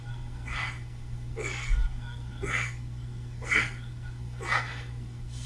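A man's quick, forceful breaths, about one a second, in time with his reps of bar dips, sped up to double speed, over a steady low hum.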